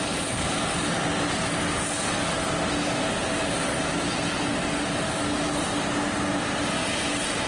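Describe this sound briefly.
Jet turbine noise from a Boeing 777 during pushback: a steady high whine over a constant low hum, unbroken throughout.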